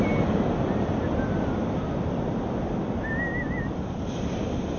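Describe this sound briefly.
Ocean surf washing up a sand beach, with wind buffeting the microphone; a few faint, wavering high whistles come and go over the rush.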